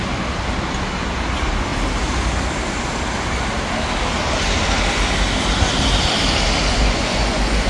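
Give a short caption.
City street traffic noise: a steady low rumble of engines and tyres.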